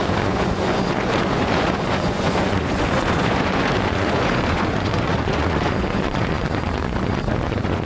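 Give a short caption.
DJI Phantom 2 quadcopter's motors and propellers running with a steady buzzing hum, heard from the camera on board, with wind buffeting the microphone.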